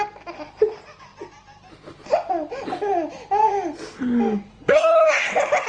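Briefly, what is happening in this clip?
A baby laughing hard in repeated belly-laugh bursts, some of them rapid strings of short laughs, with brief quieter pauses in between.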